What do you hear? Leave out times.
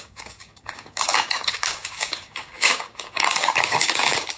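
Clear plastic bag of Daiso Petit Block mini bricks crinkling and rustling as it is handled and torn open, in irregular bursts with short pauses.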